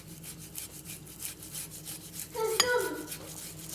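Boiled potato rubbed across a flat handheld metal grater, quick repeated rasping strokes. About three seconds in comes a louder clink with a short ring, the grater knocking the glass bowl.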